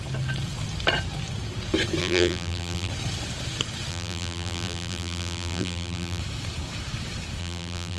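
Sliced lemongrass and kaffir lime leaves sizzling in hot oil in a steel wok, with a steady frying hiss. A metal spatula stirs them, scraping and clinking against the pan about a second in, a few times around two seconds, and once near four seconds.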